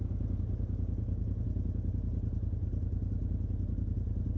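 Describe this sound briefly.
Polaris RZR side-by-side engine idling steadily at about 1200 rpm while stationary.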